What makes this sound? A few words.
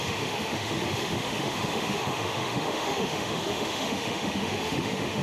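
train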